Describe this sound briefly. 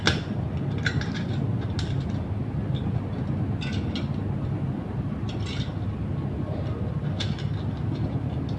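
Thin sheet metal of a cut tin can being worked by hand.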